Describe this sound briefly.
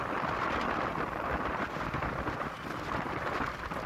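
Wind and road noise of a moving vehicle.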